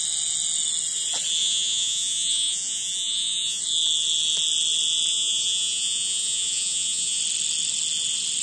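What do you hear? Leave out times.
A chorus of cicadas buzzing: a continuous, shrill drone that eases off briefly a few times.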